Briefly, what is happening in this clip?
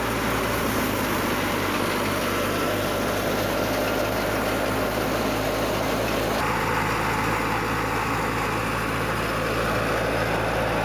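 Fiat 640 tractor's diesel engine running steadily under load, driving a wheat thresher, mixed with the thresher's own running noise.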